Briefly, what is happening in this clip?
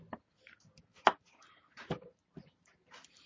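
Clear acrylic stamp block being tapped on an ink pad and pressed onto cardstock: a series of sharp taps.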